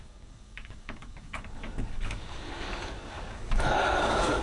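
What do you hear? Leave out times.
Handling noise on a helmet-mounted mini camera's microphone as its wearer walks.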